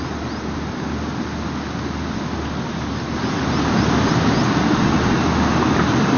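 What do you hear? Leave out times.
Open-air background noise on a golf course.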